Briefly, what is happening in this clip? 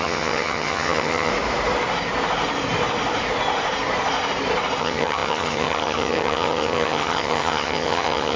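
Thameslink Class 700 electric multiple unit passing close at speed, its wheels running on the rails; the sound holds steady.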